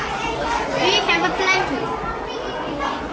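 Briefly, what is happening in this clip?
Indistinct chatter of children's voices, several overlapping, with no clear words.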